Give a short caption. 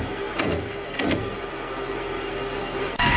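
UH-1Y Venom helicopter heard from inside the cabin.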